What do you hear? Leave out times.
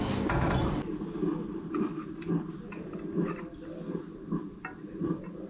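Kitchen clatter of ceramic mugs and small items being handled and set down on a countertop.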